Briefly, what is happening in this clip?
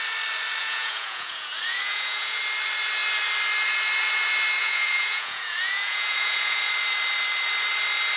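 NRT Pro 500HD corded electric drill boring through a 3 mm steel plate with a 5 mm HSS bit.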